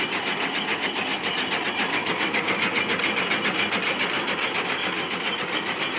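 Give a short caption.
Belt-driven chaff cutter (fodder-chopping machine) running and chopping green fodder stalks with a fast, even clatter of its blades.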